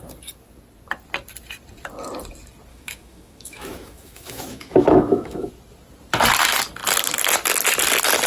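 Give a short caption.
Plastic parts of a desktop model airliner handled and clicked together.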